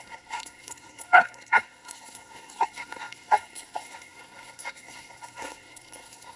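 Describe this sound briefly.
Beagle giving short, high yips and whines, about a dozen scattered through, the sounds a beagle makes when hunting on a scent.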